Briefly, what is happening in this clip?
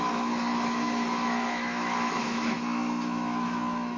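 Jack LaLanne Power Juicer's electric motor running steadily with a whirring hum while it shreds a carrot fed into the chute.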